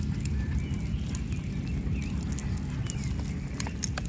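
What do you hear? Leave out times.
Wood campfire crackling, with scattered sharp pops and snaps, over a steady low rumble.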